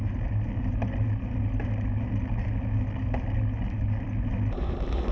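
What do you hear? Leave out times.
Wind buffeting the microphone of an action camera mounted on a racing bicycle, mixed with tyre and road noise as a steady low rumble.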